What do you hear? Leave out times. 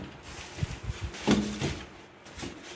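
Rustling and knocking of cardboard and packing as items are lifted out of an appliance's shipping box.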